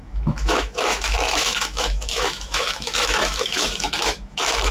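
Parcel wrapping being handled and crumpled by hand: a dense, irregular crinkling rustle that starts about half a second in and pauses briefly near the end.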